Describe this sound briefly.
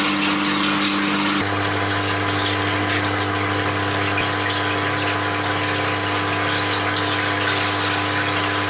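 Water rushing out of a LEGO model dam's open sluice gate and splashing into the basin below, a steady gushing with a low hum underneath.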